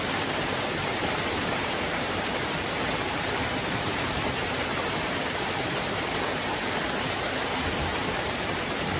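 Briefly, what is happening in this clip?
Heavy rain falling steadily.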